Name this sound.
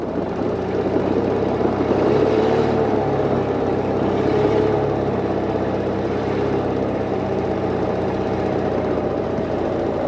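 airboat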